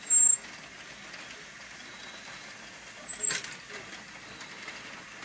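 Rock-Ola 481 jukebox mechanism running: the record magazine and changer gearing make a steady mechanical whir. A short sharp noise comes just after the start and a knock about three and a half seconds in.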